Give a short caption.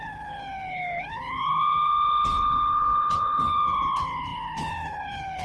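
Police car siren wailing: a held high tone that falls slowly, sweeps quickly back up, holds and falls again.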